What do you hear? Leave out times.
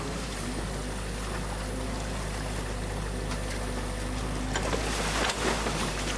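A New Holland mini excavator's diesel engine running steadily while its bucket digs sticks and mud out of a beaver dam in a stream, with scattered sharp cracks and knocks of branches and the bucket, over the rush of flowing water.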